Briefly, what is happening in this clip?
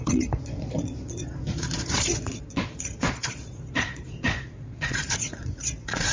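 Metal pestle pounding garlic in a metal mortar.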